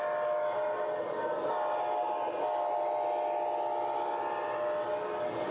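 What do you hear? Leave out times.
O-gauge model diesel locomotive's onboard sound system blowing its horn.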